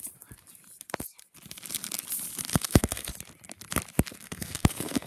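Crinkly plastic toy packaging being crumpled and torn by hand: a dense run of crackles and sharp snaps starting about one and a half seconds in, after a few scattered clicks.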